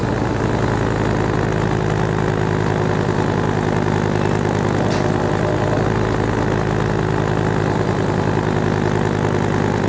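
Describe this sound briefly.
Top-loading washing machine spinning its tub fast on a spin cycle: a steady motor hum of several constant tones over a rumble.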